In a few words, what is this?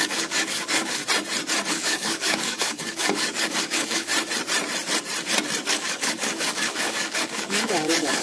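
hand saw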